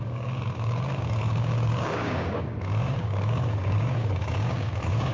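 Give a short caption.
Drag racing car engines at high revs.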